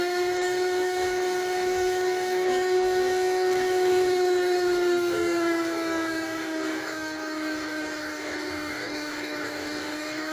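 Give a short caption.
Honda Magna motorcycle's V4 engine whining steadily at freeway cruising speed.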